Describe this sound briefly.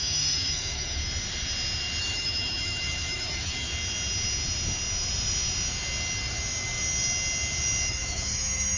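Jet airliner's turbofan engines running at low taxi power.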